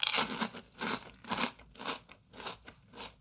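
Fortune cookie being bitten and chewed: a run of crisp crunches about two a second, loudest at the first bite and growing fainter.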